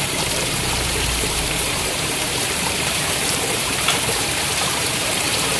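Shallow river water running and trickling over rocks, a steady rush.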